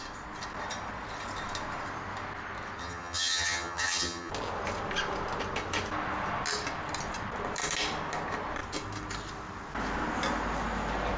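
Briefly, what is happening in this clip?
Plastic zip ties being fed through 3D-printed plastic holders on a bicycle frame tube: scattered short rasps and clicks.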